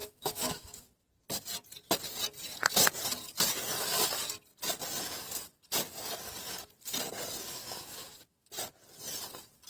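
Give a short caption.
Shovel digging into dry, sandy desert soil to open a burrow: repeated irregular scrapes with short pauses between them.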